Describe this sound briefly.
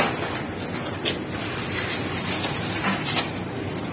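A few sharp clicks and knocks from metal pipe and fittings being handled at a deep-well head, over a steady low hiss.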